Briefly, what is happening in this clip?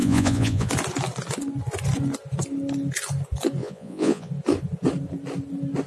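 Crunchy Takatak snack being chewed close to the microphone: a steady run of crisp crunches.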